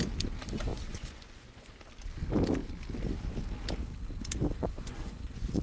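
Wind rushing over an action camera's microphone and the tyre rumble of a Dartmoor Primal hardtail mountain bike on a dirt singletrack, with scattered rattles and knocks from bumps in the trail. The noise drops briefly about one and a half seconds in, then picks up again.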